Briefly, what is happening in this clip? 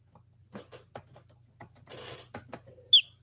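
Chicken chick peeping from inside its pipped egg: short high peeps that slide downward.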